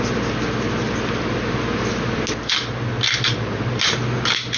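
A handheld kitchen tool clicking sharply about seven times in the second half, over a steady low hum.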